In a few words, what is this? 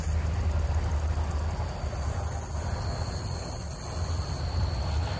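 motor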